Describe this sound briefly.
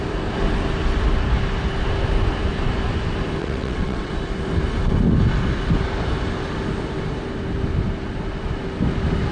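Steady outdoor rumble with the distant hum of a DJI Mavic Mini drone in flight, its pitch shifting a little now and then.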